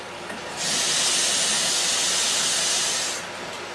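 Water running from a kitchen tap into a measuring cup: a steady hiss that starts about half a second in and shuts off about two and a half seconds later.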